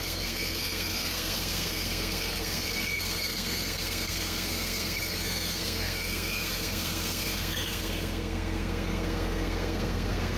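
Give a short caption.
Handheld electric angle grinder grinding a weld on a steel pipe joint, its high whine wavering as it is pressed against the metal and eased off.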